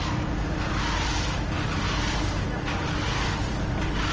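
A steady low mechanical hum under busy crowd noise, with a rustling swell about every half second as caramel popcorn is scooped and stirred in a steel tray.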